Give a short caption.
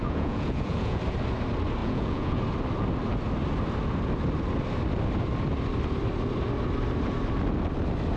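Go-kart engine running hard at racing speed.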